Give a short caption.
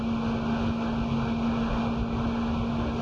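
Seibu 2000-series electric commuter train (set 2055F) running at steady speed, heard inside the car: loud, steady running noise with a constant low hum from the traction motors and gears.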